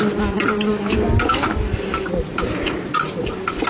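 Spoons scraping and clinking against metal plates as two people eat, in irregular sharp clicks and scrapes a few times a second.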